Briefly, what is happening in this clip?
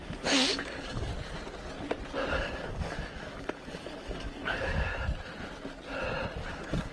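Mountain bike ridden over a rough dirt forest trail: tyres rolling on dirt and gravel, with the bike rattling over bumps throughout.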